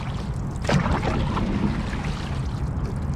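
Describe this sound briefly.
Sprint canoe paddled with a single-bladed paddle.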